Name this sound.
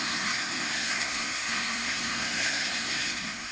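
motocross bike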